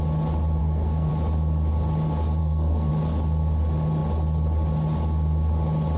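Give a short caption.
Fast passenger ferry's engines running at speed.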